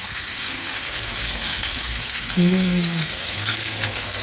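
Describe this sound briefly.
Whole trout frying on a hot flat metal griddle: a steady sizzling hiss with fine crackles that grows slowly louder.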